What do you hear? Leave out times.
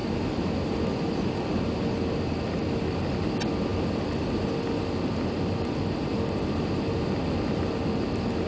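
Steady cabin noise of an Airbus A320 airliner on final approach, heard from a window seat over the wing: the engines and rushing air make a continuous loud roar.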